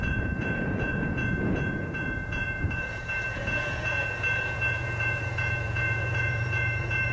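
A grade-crossing bell ringing rapidly and steadily, about four strokes a second, over the rumble of an approaching train; about halfway through, a steady low engine hum from the locomotive comes in.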